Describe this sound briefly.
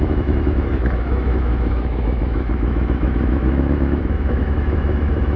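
Superbike engine heard from the rider's seat, running at low revs while cruising along.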